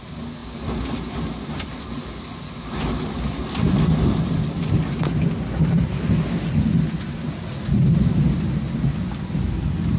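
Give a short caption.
Thunder from a desert storm, heard from inside a truck cab with rain falling.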